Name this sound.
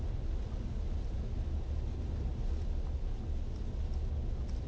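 rumble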